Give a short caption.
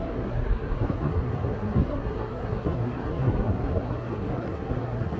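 Steady low rumbling background noise on a railway station platform, with some wind buffeting the microphone.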